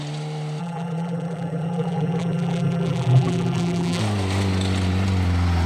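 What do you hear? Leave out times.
Off-road racing 4x4 engines revving, their pitch falling and climbing again over and over as the vehicles slow and accelerate. The sound changes abruptly a few times.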